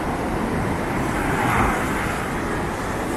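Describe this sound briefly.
Ocean surf breaking and washing up the beach, with wind rumbling on the microphone.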